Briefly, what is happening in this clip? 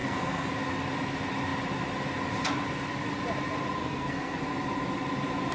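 Steady mechanical hum with a constant whine from workshop machinery, broken by a few short sharp clicks.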